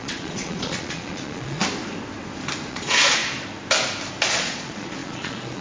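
Handling noise of shadow puppets and their rods behind the screen: scattered light clicks and knocks, a loud rustle about two and a half seconds in, then two sharp knocks a half-second apart.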